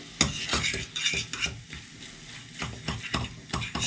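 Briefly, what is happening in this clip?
A fork stirring scrambled eggs in a frying pan, with irregular scraping and clicks of metal against the pan.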